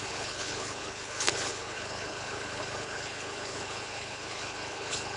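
Motorcycle engine running steadily while riding, with rushing wind noise over it. There is a sharp click about one and a half seconds in, and the engine's low hum drops away near the end as the rider eases off.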